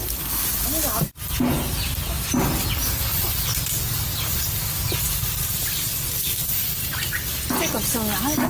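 Metal tongs moving grilled pork on a wire rack over a charcoal fire, with a few light clicks over a steady low rumble. Brief voice-like sounds come shortly after the start and again near the end.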